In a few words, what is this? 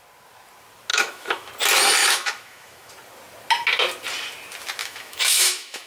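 power ratchet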